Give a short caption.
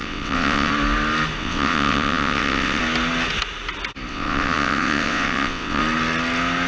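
Kawasaki KX250F's single-cylinder four-stroke engine accelerating hard through the gears, the pitch climbing and dropping back at each shift, over and over.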